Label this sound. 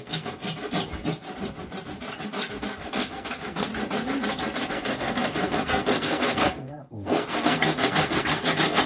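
hand saw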